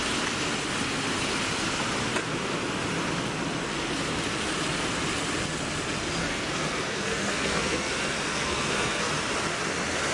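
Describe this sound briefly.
Diesel city buses running as they pull away and pass close by, over steady road traffic.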